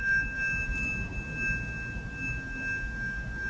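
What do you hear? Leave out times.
Metal tuning fork ringing with a steady high tone that slowly fades.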